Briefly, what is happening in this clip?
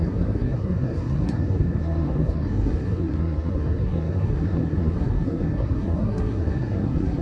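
Airbus A321 cabin noise during the climb after takeoff, heard from a window seat over the wing: a steady rush of air and the low drone of the two IAE V2533-A5 turbofans at climb thrust.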